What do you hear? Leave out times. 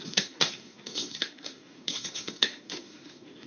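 Hands picking at and peeling packing tape on a cardboard box: a string of irregular scratchy crackles and short tearing sounds.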